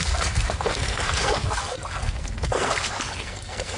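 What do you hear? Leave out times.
Shallow water splashing and sloshing.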